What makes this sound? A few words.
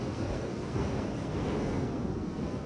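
ocean surf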